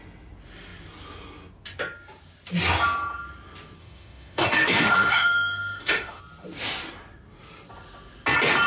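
A barbell loaded with 140 kg of plates being lifted and set down for reps: a few light knocks, then heavy metal clanks about every two seconds, the loudest ones ringing on like struck cast iron.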